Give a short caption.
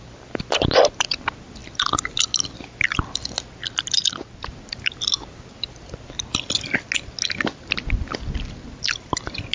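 Close-miked chewing of fresh, juicy cherries.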